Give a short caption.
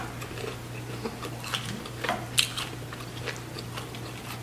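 Close-miked biting and chewing of chicken samosa pastry: scattered crisp crunches and mouth sounds.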